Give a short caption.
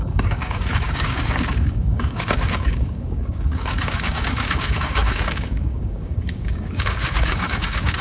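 Gravel and dirt shaken and rubbed by hand in a gold-prospecting sieve with 8 mm holes over a plastic bucket.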